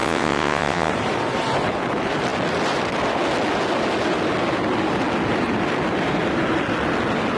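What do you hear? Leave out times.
Loud, steady jet engine noise from an F-35C's single F135 turbofan on a carrier flight deck.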